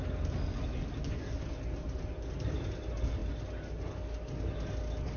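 Ride noise inside a moving London double-decker bus on the upper deck: a steady low rumble from the drive and road, with a faint steady hum and light rattles.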